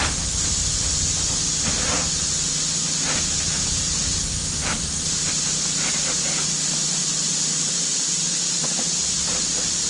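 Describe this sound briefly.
Hands-on roof repair on asphalt shingles.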